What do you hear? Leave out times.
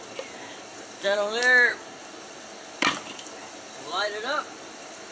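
Split firewood logs dropped onto a burning fire in a metal fire bowl.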